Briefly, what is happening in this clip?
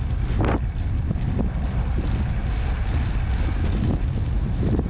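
Steady wind rumble on the microphone and tyre rolling noise from a recumbent trike riding along a paved path.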